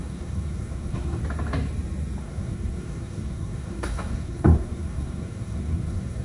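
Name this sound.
counter case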